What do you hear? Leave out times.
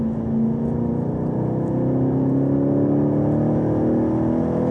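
Chevrolet Camaro SS 1LE's 6.2-litre V8, heard from inside the car, with the revs rising and easing off repeatedly through the corners.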